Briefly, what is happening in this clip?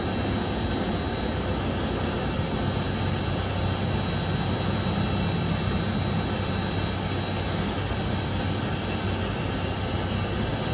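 Steady jet whine and rumble of an airliner being moved by its pushback tug, with a high constant whine over a low engine hum that shifts in pitch a few times.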